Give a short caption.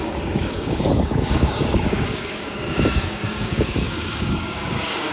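Turbine-powered model Hughes 500 helicopter (JetCat PHT 3 turboshaft) flying: a steady high turbine whine over a continuous fluttering rush from the rotor.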